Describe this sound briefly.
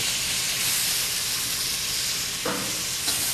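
Food sizzling in a hot pan in oil, a steady hiss.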